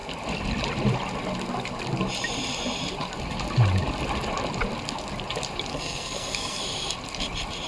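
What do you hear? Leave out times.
Scuba regulator breathing underwater.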